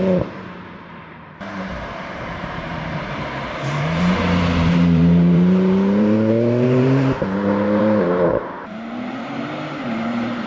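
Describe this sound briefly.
BMW M3 Touring's twin-turbo inline-six with an aftermarket ECE exhaust system, accelerating hard through the gears. The engine pitch rises again and again and drops at each upshift, and the sound swells and fades as the car comes past.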